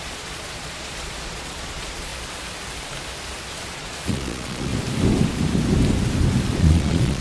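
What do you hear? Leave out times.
Steady rain falling.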